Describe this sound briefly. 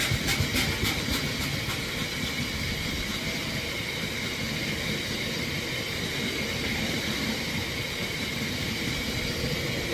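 Long rake of Drax biomass hopper wagons rolling past at speed: a steady rumble of wheels on rail.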